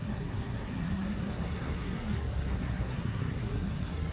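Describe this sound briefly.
Street traffic.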